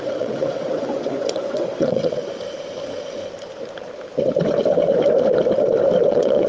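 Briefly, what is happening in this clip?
Scuba regulator exhaust heard underwater.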